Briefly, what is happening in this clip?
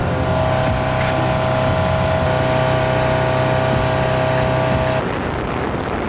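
A motorboat under way.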